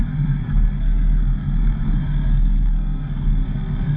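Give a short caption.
Single-engine light aircraft's piston engine and propeller running steadily at low taxi power, heard from inside the cockpit.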